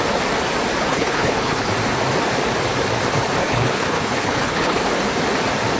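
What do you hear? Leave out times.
Pond water rushing steadily through a breach opened in a beaver dam, the pond draining through the gap as white water.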